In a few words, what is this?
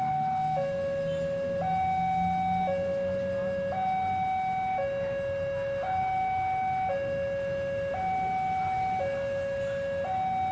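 crossing alarm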